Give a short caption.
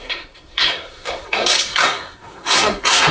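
Hand ratchet clicking in about a dozen short rasping bursts, one on each return stroke, as a luggage-rack mounting bolt is tightened.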